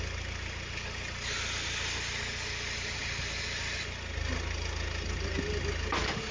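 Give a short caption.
Small 4x4 tractor's engine running steadily while its hydraulic backhoe digs soil.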